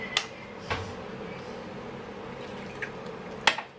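Metal ladle stirring a pan of chicken curry in simmering coconut milk: the thick liquid sloshes while the ladle clinks against the pan a few times, the sharpest clink near the end, with a dull knock about a second in.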